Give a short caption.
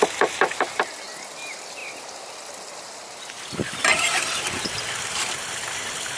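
Knife chopping onion on a wooden cutting board.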